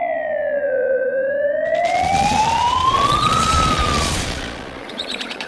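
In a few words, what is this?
police siren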